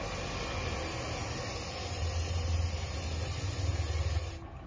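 Cut-off saw running through a cut with a loud, steady hissing whir. The sound stops abruptly about a second before the end.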